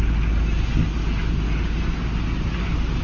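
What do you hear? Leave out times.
Steady low rumble of a boat's engine under way.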